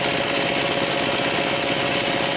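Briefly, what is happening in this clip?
Power tiller engine driving a pulverizer as grain kernels are fed into its hopper: a steady mechanical running noise with a fine, even pulse.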